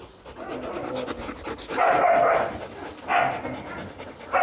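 Dogs panting close by as a group of German Shepherds crowds together, with three short dog vocal sounds: one about halfway through, one about a second later and one near the end.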